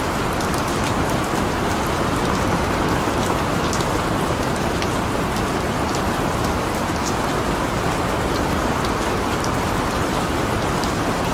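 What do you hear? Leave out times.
Steady rain falling, an even hiss dotted with sharp ticks of single drops landing.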